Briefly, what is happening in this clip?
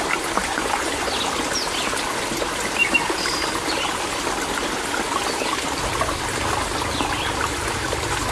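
Shallow rocky creek trickling and babbling over stones, a steady water sound, with scattered short high chirps.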